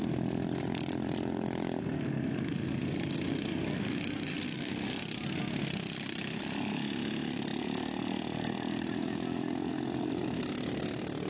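Several racing ride-on lawn mower engines running hard, one rising in pitch as it accelerates near the end.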